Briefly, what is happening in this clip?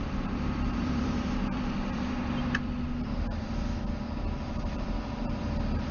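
Lobster boat's diesel engine running steadily underway, heard from inside the wheelhouse, with a few sharp clicks over it.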